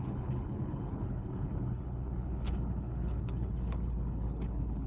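Car driving on a rough road, heard from inside the cabin: a steady low rumble of engine and tyres, with a few sharp ticks in the second half.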